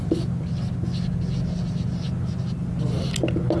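Marker pen writing on a whiteboard: a run of short, light scratchy strokes, with a couple of small taps near the end.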